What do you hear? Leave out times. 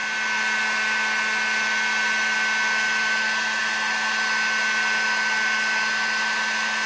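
Electric heat gun running, blowing hot air onto an adhesive-lined heat-shrink sleeve over a crimped copper battery-cable lug. It is a steady blowing hum with a constant high whine.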